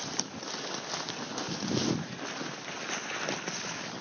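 Footsteps of people walking through snow and low tundra brush, a faint uneven scuffing and crunching.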